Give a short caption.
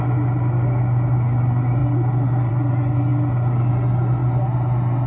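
AM car radio playing static.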